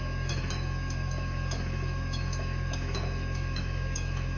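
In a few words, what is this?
sound installation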